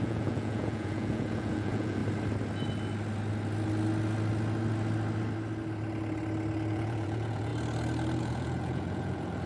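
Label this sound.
tractor engine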